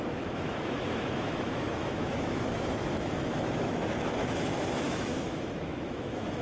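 Surf on a sandy beach: a steady wash of waves, with one wave breaking and rushing up the sand louder about three and a half seconds in, then washing back.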